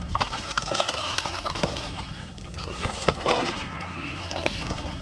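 A hooked speckled trout splashing at the water's surface beside a kayak, in irregular splashes.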